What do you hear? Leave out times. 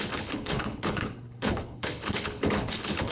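1950 Royal Quiet Deluxe manual typewriter being typed on quickly.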